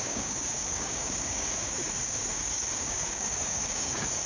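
Steady high-pitched chirring of an insect chorus.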